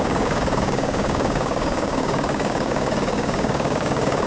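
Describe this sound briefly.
Steady rushing noise of a camera helicopter's rotor and engine mixed with wind.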